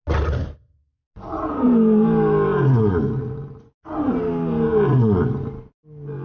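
A large animal calling: one short call, then three long roaring calls in a row, each falling in pitch.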